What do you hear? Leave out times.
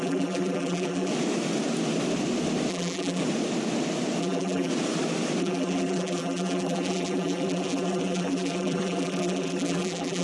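Steady rush of a flowing river, an even, unbroken noise.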